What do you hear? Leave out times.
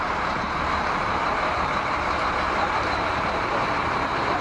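Large wheel loader's diesel engine idling steadily.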